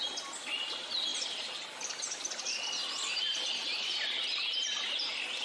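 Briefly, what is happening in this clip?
Dense chorus of many tropical rainforest birds chirping and singing, their short calls overlapping continuously, over a steady hiss of running water from a small waterfall.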